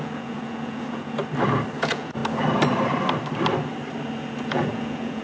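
CNC router's axis motors jogging the machine: a steady electrical hum with a few short rising and falling whines in the middle as the axis moves.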